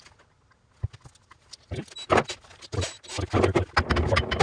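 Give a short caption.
Scattered clicks, taps and rustles of engine parts and tools being handled at a workbench and engine block.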